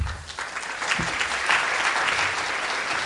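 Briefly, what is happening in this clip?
Audience applauding.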